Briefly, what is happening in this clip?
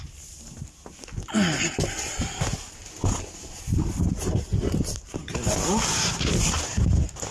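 Handling noises as a padded seat lid is moved and opened over a shower tray: a string of irregular knocks and low thumps, with a few short wordless voice sounds from the person doing it.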